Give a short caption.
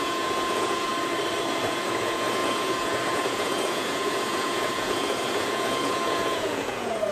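Handheld electric mixer beating eggs and sugar in a bowl, its motor running with a steady whine.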